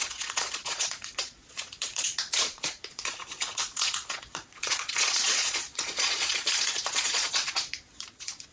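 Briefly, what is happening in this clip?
Slime being squished and kneaded by hand, a dense run of small crackling, clicking pops from trapped air.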